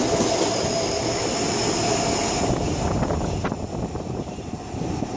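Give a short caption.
New CPTM Line 7 electric multiple-unit commuter train passing close along the platform: loud rolling wheels on rail with a steady whine that slowly rises a little in pitch.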